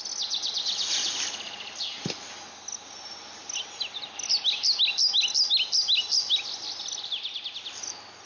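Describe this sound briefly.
A bird singing the same phrase over and over.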